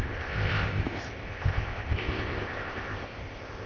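Safari vehicle's engine idling, a steady low hum, with a hiss over it that swells slightly just under a second in.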